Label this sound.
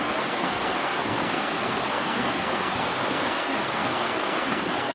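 stream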